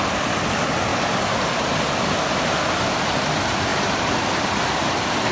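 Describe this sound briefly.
Stream water rushing steadily, a constant even roar of flowing water.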